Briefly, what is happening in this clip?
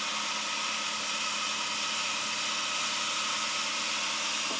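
Engine-driven vertical band sawmill running steadily, with a constant mechanical drone and several steady tones.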